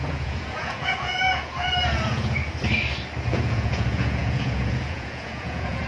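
A rooster crowing about a second in, in two pitched parts, over a steady low hum.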